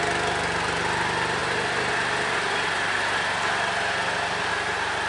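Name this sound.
motorcycle engine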